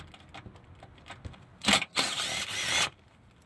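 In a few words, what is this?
power tool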